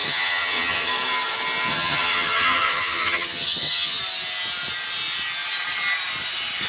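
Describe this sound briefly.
Metal being cut or ground with a workshop tool, a continuous harsh sawing sound with whining tones that shift in pitch.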